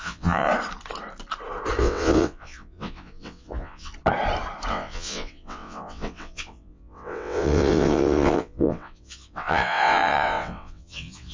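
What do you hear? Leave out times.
Close-miked eating of ramen noodles: repeated loud slurps of noodles off a spoon.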